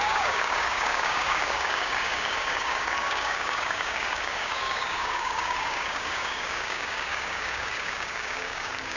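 Large audience applauding, slowly dying down.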